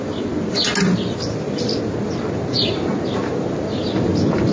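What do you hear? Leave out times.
Ratchet strap being cranked to draw a tractor's engine and transmission halves apart.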